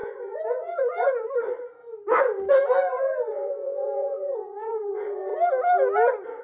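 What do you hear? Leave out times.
Two Alaskan Malamutes howling together, their voices overlapping and wavering up and down in pitch.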